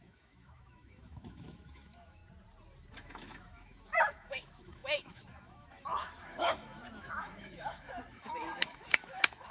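A dog barking, a handful of short high barks about three and a half to six and a half seconds in. Near the end, hands start clapping in quick sharp claps.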